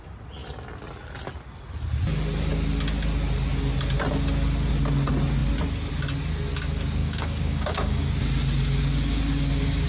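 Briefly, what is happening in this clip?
Hand tools working the bolts of a steel power steering reservoir bracket: scattered metallic clicks and clinks from a ratchet and wrench.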